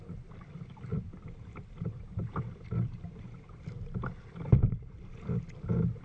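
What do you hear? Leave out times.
Water sloshing against a kayak's hull as it moves on calm water.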